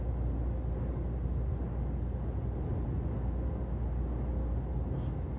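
Heavy truck's engine and tyre noise heard from inside the cab while driving at motorway speed: a steady low rumble.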